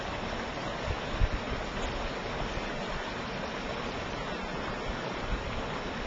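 Shallow creek water running steadily over rocks, an even rushing burble. A brief low thump about a second in.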